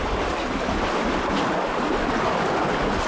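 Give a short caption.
Small sea waves washing and splashing over a rocky reef shore, a steady rush of water, with some wind on the microphone.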